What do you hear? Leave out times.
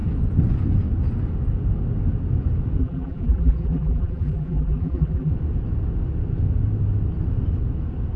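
Interior running sound of a Mitsubishi Fuso Aero Midi KK-MK27HM diesel bus under way.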